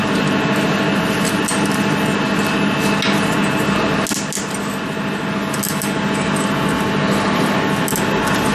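Short sharp metallic clicks and clinks of hand and tool on a rusty brake caliper carrier held in a bench vise, seven or so scattered through, the loudest pair about four seconds in, over a steady background hum.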